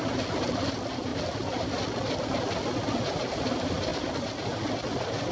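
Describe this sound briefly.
Steady rush of wind over a camera microphone on a road bicycle moving at about 65 to 70 km/h, with road noise mixed in.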